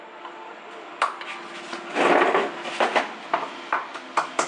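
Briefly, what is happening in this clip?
Wooden pestle pounding garlic and chili in a wooden mortar.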